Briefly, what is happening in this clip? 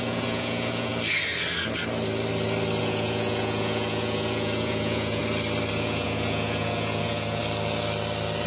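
Heavy truck engine running steadily under load at road speed.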